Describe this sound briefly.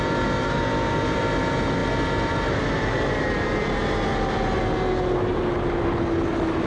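BMW S 1000 RR's inline-four engine winding down as the bike slows from high speed, its pitch falling steadily, under heavy wind rush.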